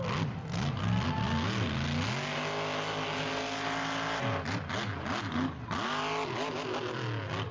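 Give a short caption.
Mega truck's engine revving hard in repeated rising and falling surges, with sharp bangs and clattering as the truck lands and tumbles.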